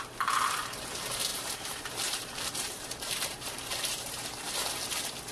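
Frozen peas pouring from a bag into a saucepan of boiling water: a steady patter of many small hard hits.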